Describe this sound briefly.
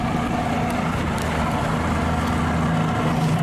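Small boat's motor running steadily at an even speed.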